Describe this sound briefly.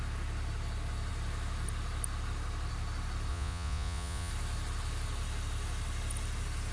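Steady low rumble of outdoor city background noise, unchanging throughout, with a few faint tiny ticks.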